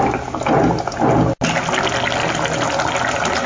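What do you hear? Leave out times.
Amaranth leaf curry simmering in a pan.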